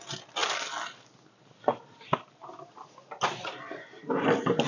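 Plastic bag of mini marshmallows rustling and crinkling in short bursts as it is handled and set down, with a few sharp taps in between.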